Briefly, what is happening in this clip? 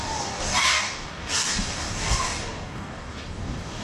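A 5-inch FPV quadcopter with Emax 2207 2400Kv motors and three-blade props whining in flight, its pitch rising and falling with the throttle. It gets louder.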